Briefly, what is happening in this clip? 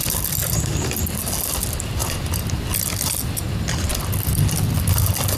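Irregular light clinks and rattles of small hard objects being handled, over a low rumble.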